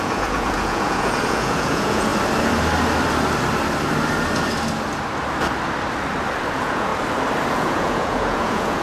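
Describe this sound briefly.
City road traffic: cars and buses going past on a street, a steady rush of engines and tyres that swells and fades as vehicles pass.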